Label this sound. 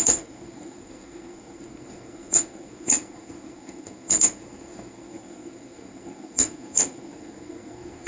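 computer mouse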